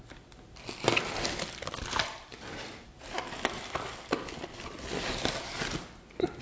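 Bubble wrap lining a cardboard shipping box rustling and crinkling as a shrink-wrapped board game box is pulled out of it, faint, with a few sharp crackles.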